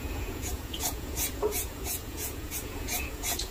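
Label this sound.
writing on paper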